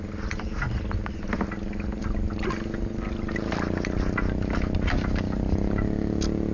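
A boat motor running steadily, with scattered sharp clicks and splashes as a hooked snakehead is pulled in by hand on the fishing line.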